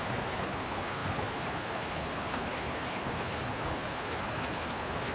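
Steady rushing of river water flowing over rocks, an even hiss that does not change. A few faint small ticks sound over it near the end.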